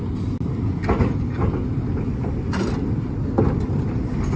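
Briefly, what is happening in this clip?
A New Way automated side-loader garbage truck running on natural gas, its arm lifting and shaking out a wheelie bin with repeated clanks and knocks over the steady engine and hydraulics.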